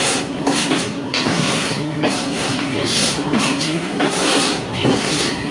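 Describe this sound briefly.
Chalk being drawn across a blackboard: a run of faint, short, irregular scratchy strokes.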